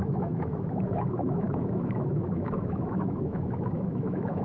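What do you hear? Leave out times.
Steady low underwater rumble of bubbling, gurgling water, with many small pops throughout.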